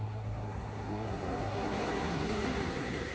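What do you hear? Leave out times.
Long container freight train passing at speed, its wagon wheels clattering steadily over the rail joints with a faint steady ringing tone under the rumble.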